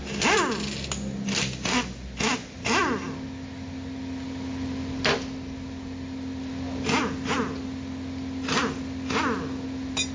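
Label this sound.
impact wrench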